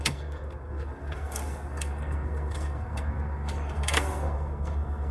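Plastic bus-bar strip being pulled by hand off the terminals of a Toyota Prius hybrid battery's cells, giving a few small clicks and a sharper snap about three and a half seconds in, over a steady low hum.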